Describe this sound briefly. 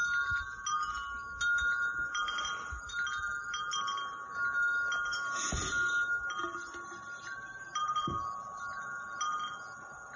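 Wind chimes ringing in a slow, irregular run of clear overlapping tones.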